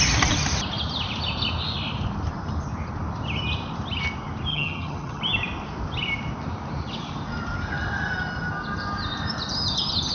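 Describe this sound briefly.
A goat pulling and chewing hay at a feeder right against the microphone, with lots of crackling clicks.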